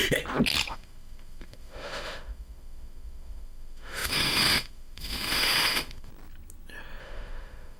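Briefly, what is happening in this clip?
Stifled sneezes through congested sinuses.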